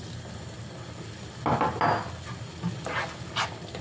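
A spatula stirring a thick tomato sauce in a frying pan, knocking sharply against the pan twice a little before halfway, then lighter taps and scrapes.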